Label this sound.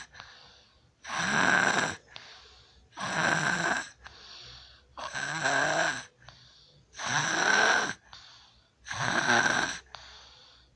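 child snoring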